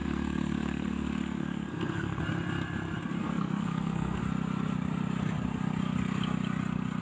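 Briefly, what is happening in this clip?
Engine of the roofed motor vehicle being ridden, running steadily while it drives along, heard from on board with road and wind noise.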